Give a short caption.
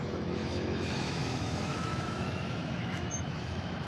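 Street traffic, with a motor vehicle approaching and passing close.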